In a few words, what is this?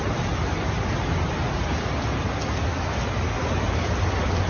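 rain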